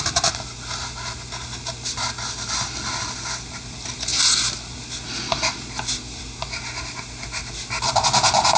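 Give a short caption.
Inktense colour pencil scratching on paper in rapid short shading strokes.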